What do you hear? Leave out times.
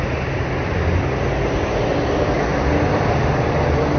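Street traffic: a steady rumble of vehicle engines with a low hum that shifts slowly, and faint voices in the background.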